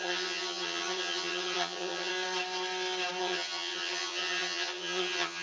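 Router on a homemade CNC machine running at steady speed as its bit mills a hole into a 4 mm acrylic plastic plate: a steady motor whine, dipping briefly about one and a half seconds in and again later.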